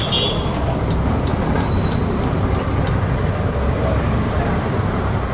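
Steady low rumble of street traffic, with a thin faint high whine over it for the first few seconds.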